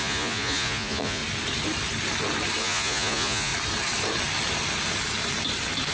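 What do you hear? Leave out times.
Cassava shoots sizzling as they are stir-fried in a wok, with a spatula scraping and tapping against the pan.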